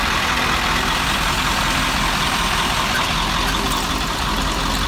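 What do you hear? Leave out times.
1983 Big A 2500 floater sprayer's engine idling steadily.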